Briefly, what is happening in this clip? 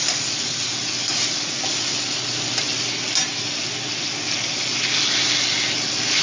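Kurobuta pork steak pieces sizzling steadily on a flat-top teppanyaki griddle, with a handful of sharp clinks of a metal spatula and fork against the hot iron.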